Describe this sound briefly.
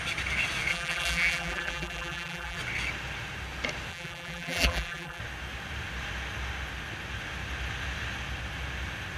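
Airflow buffeting the microphone of a camera on a flying paraglider: a steady low rumble of wind noise.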